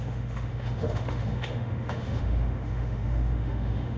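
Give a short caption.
An American bully chewing and smacking wet food taken off chopsticks: a few short wet clicks and smacks of the mouth, over a steady low hum.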